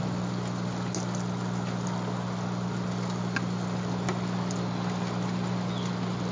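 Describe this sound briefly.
Steady rain patter, with a few sharp clicks scattered through it over a low steady hum.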